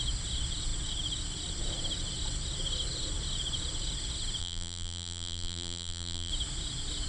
龍新路三水段, Longtan Dist., Taoyuan City - early morning
early morning, Next to the farm, Frogs, Insects, Binaural recordings, Sony PCM D100+ Soundman OKM II